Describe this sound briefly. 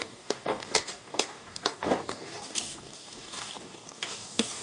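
Cubes of tofu frying in hot oil in a pan.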